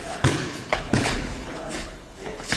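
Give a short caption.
Feet stamping and stepping on a wooden floor during a kung fu form: a string of sharp thuds.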